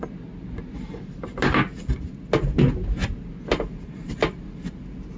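Steel scalpel blade cutting through a roll of epoxy putty and tapping on a cutting mat. About seven short, sharp clicks come at irregular intervals, and the loudest pair falls near the start.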